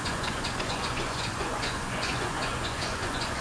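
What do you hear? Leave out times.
60-inch Hampton Bay Miramar ceiling fan coasting down after being switched off. Its still-turning blades give a faint rush of air.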